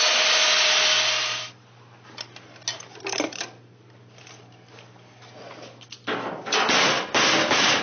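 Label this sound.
drill and hammer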